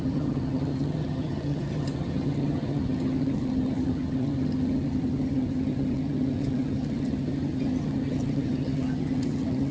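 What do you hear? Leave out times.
Steady cabin noise inside a jet airliner on approach with flaps extended: engine and airflow rush with a steady low hum.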